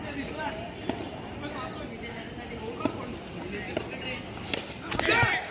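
Players and onlookers calling out across an outdoor cricket ground, with a few sharp, separate knocks. Near the end comes a loud shout whose pitch falls steeply.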